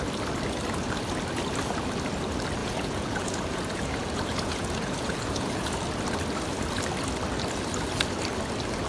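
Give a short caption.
Shallow creek water running steadily over stones and through a small gold-prospecting sluice box.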